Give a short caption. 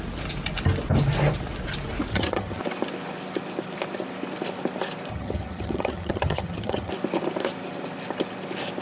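Silicone spatula stirring flour into bread dough in a glass mixing bowl: irregular scraping and soft tapping against the glass, with a few sharper knocks.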